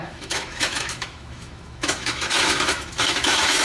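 Kitchen handling noise: a few light clicks, then about two seconds of busy rustling and clattering in the second half.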